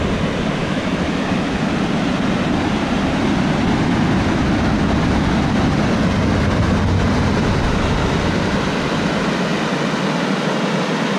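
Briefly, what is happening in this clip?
Water cascading over a small dam, a steady rushing noise.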